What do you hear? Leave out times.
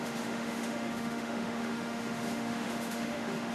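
TIG welder at 95 A DC making a spot weld.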